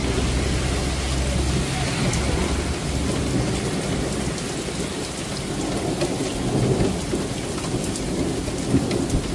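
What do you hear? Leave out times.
Heavy rain falling steadily through continuous rolling thunder from a severe thunderstorm.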